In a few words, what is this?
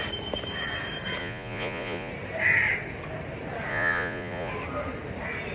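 bird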